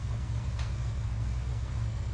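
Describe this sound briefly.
Small-block Chevy V8 in a 1969 Chevelle idling steadily.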